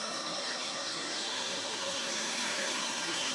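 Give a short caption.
Optimum B33 Pro Vario pillar drill: a few switch clicks.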